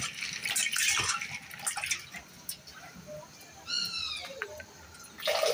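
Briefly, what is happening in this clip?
Hands swishing onions and tomatoes in a steel bowl of water.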